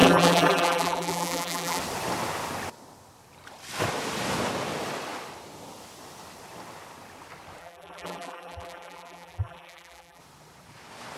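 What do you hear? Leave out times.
Small waves breaking and washing up a sandy beach, coming in four swells.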